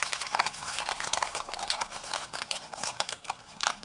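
Folded paper origami tessellation crinkling and crackling as it is squeezed and pushed together by hand, a dense run of quick irregular paper clicks.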